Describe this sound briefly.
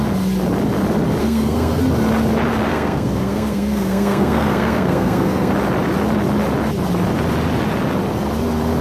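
Jet ski engine running under way at sea, its steady note wavering slightly up and down, with water spray rushing beneath the hull.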